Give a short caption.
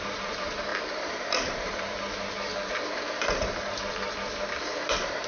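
Electric hand mixer running with a steady motor hum, its beaters working a crumbly mixture in a stainless steel bowl, with scattered sharp clicks as the beaters knock against the bowl.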